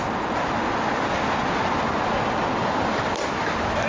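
A bat hitting a pitched ball: one sharp crack a little over three seconds in, over a steady background hiss.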